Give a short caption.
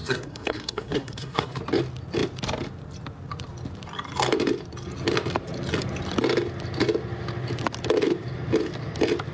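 Clear hard ice being bitten and chewed: a rapid, irregular run of sharp cracking crunches, over a steady low hum.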